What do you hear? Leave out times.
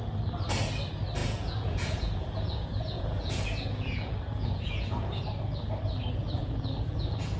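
Small birds chirping in quick repeated series over a steady low hum, with occasional sharp clicks.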